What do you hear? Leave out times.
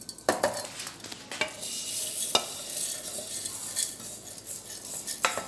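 Dry-roasted coriander seeds and whole spices being scraped with a spatula out of a metal kadai and poured into a steel mixer-grinder jar. The seeds make a rustling, rattling pour, broken by several sharp clicks and scrapes of the spatula against the pan.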